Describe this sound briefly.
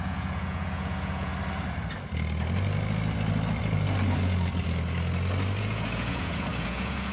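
Small farm tractor with a front loader, its engine running with a steady low beat as it drives.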